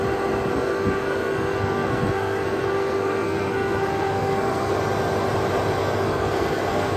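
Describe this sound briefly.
Hydrovane HV02 rotary vane air compressor running steadily, driven by its electric motor, giving an even hum with a clear steady tone.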